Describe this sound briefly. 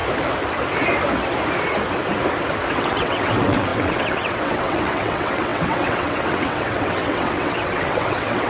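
Steady sound of flowing river water.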